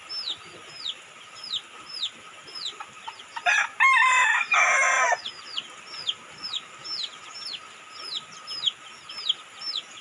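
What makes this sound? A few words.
rooster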